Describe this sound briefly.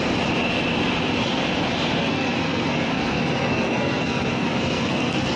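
Steady background machine noise, a low hum under an even hiss, unchanging in level.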